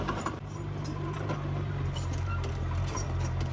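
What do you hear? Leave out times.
Heavy earthmoving machine's diesel engine running steadily.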